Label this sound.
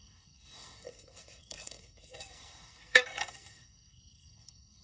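insects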